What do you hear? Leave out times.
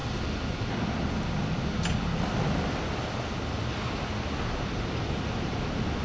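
Police patrol boat's engines running as it manoeuvres off, a steady low rumble mixed with the wash of its propellers.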